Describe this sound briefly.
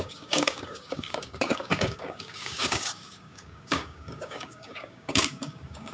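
Cardboard shipping parcel being cut and torn open and the boxed router pulled out: an irregular run of rustles, rips and knocks of cardboard and plastic wrap.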